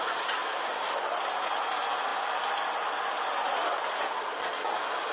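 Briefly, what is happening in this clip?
Lace-trimmed panties burning: a steady low rush of flame with a few sharp crackles.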